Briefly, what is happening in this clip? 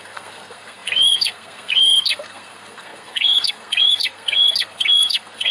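Red-headed prenjak (perenjak kepala merah) calling.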